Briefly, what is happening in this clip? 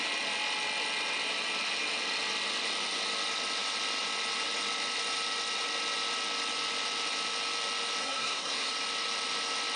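Small high-speed Stirling engine running fast and steadily, a continuous mechanical whir and buzz, its speed climbing from about 2,400 to about 3,100 rpm.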